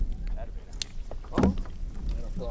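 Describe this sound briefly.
Wind buffeting the microphone in a steady low rumble, with water lapping against the hull of a bass boat.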